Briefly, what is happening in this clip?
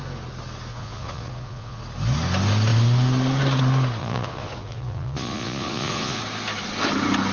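Off-road 4x4's engine revving in bursts while it works over rough ground.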